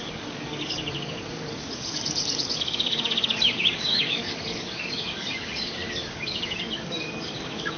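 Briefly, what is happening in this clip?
Bees buzzing, a steady hum.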